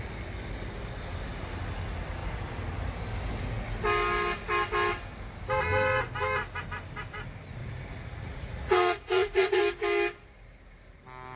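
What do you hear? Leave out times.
Diesel lorries passing slowly in convoy with their engines rumbling, and their horns tooting in short blasts.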